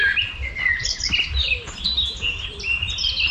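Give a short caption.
Several songbirds singing and chirping, with trills and short phrases overlapping throughout, over a low steady rumble.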